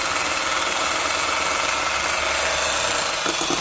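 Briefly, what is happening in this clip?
Electric hand mixer running steadily, its beaters whirring through thick creamed butter, sugar and egg batter in a glass bowl.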